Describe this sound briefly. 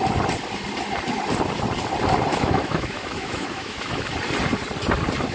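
Railway noise of an express train's coaches rushing past close alongside a moving suburban train: a steady rush of wind and wheels with a rattle of clicks over rail joints and a wavering whine.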